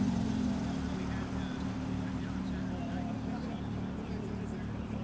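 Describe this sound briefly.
Porsche 911 GT3 RS's flat-six engine running at low revs as the car rolls slowly by. The revs rise and fall briefly a few times.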